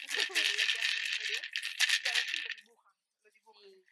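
Gourd rattle (maraca) shaken rapidly in a steady rustling shake, stopping abruptly about three seconds in.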